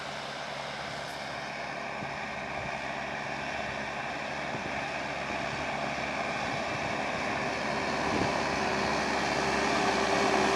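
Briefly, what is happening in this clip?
Deutz-Fahr Agrofarm 115 tractor's diesel engine running steadily under load while pulling a plough.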